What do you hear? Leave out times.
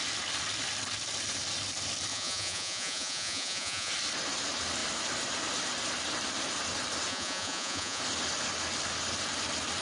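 Raw chicken pieces frying in hot oil in a large kadai.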